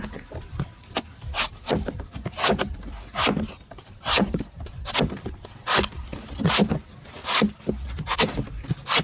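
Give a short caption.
Long knife chopping the husk off a young green coconut against a wooden board.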